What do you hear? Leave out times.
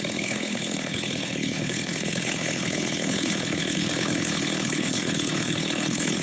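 Two-stroke chainsaw cutting into a large mahogany trunk, its engine pitch dipping and recovering under load.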